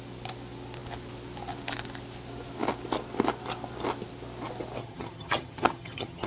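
Close-up chewing of a whole bone-in piece of raw pearl-spot chromis (jaridom) sashimi, its tough bones crunching in faint, irregular clicks that come thicker from about two and a half seconds in.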